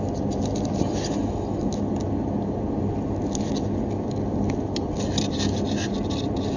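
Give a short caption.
Small plastic clicks and scratches, scattered and irregular, as the plastic housing and button parts of an EKEN action camera are handled and pried apart by hand, over a steady low hum.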